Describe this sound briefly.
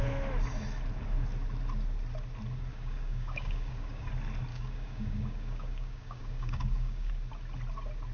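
A small boat engine running low and steady, a constant rumble with a few faint clicks over it.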